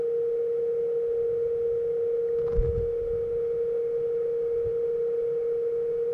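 Steady high-pitched electrical whine at one unchanging pitch from a powered-up welding inverter board on the test bench. A single soft low thump about two and a half seconds in.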